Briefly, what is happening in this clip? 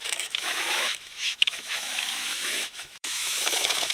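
Black plastic water pipe being handled with gloved hands.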